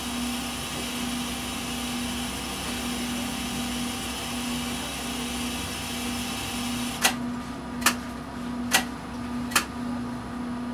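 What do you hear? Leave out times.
Steady machine hum and hiss inside a stopped Hiroshima Electric Railway tram, with a low tone pulsing evenly on and off.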